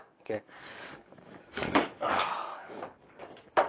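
The inner tube of a range pole is yanked out of its outer tube by hand. It breaks free with a sudden knock about two seconds in, slides out with a scraping rub, and a sharp knock follows near the end.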